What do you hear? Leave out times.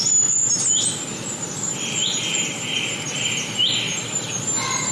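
Several wild birds singing and chirping: many short, high chirps and calls overlap throughout.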